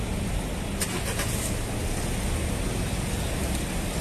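Street ambience dominated by a steady low rumble of road traffic, with a short run of sharp clicks about a second in.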